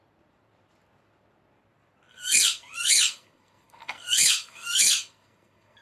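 Loud, high squeaks, each rising then falling in pitch, coming in pairs: two a little under two and a half seconds in, two more about a second and a half later, and another at the end.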